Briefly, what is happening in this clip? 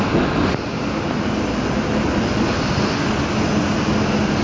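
Road traffic on a wet road: tyres hissing through standing water and vehicle engines running.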